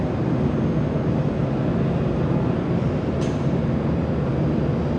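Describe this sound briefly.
Jewelry laser welding machine running with a steady, loud mechanical hum and rumble.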